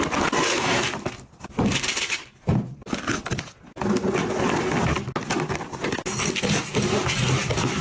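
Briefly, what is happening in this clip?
Plastic pet-food packaging being handled: stiff pouches and a vacuum-sealed bag rustling and crinkling in irregular bursts, with short pauses between.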